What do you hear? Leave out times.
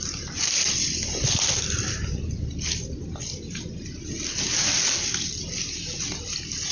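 A fish being put into a mesh keepnet at the water's edge.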